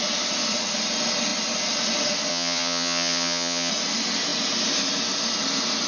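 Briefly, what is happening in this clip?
Neato XV Signature Pro robot vacuum running on a tile floor: a steady, even machine noise with a constant hum.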